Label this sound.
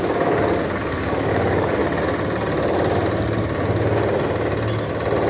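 grain thresher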